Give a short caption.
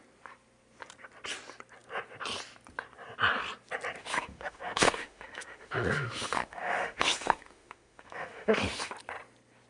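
Black poodle growling in repeated short, irregular bursts while its coat is being combed.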